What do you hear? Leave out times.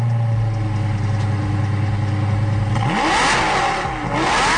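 Lamborghini V10 engine idling steadily just after start-up.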